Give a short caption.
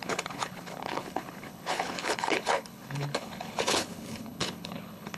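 Hands handling a small die-cast toy train engine close to the microphone: irregular clicks, taps and rustles.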